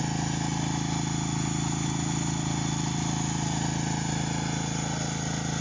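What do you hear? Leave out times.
Small engine of a pickup-mounted wildfire pump unit running steadily at constant speed while it feeds water to a hose.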